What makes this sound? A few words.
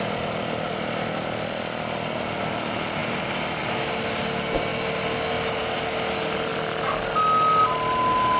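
truck engine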